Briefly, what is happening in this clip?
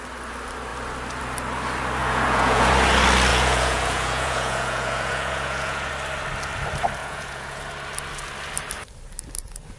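A motor vehicle passes close by on the road.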